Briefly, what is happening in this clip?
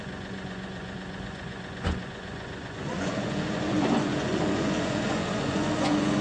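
Kioti tractor's diesel engine idling steadily.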